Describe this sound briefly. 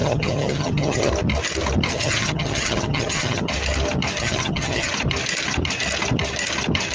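Automatic 3-ply face mask earloop welding machine running.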